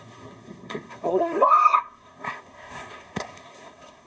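A young child's voice sliding upward into a short high squeal about a second in, with a few light knocks around it.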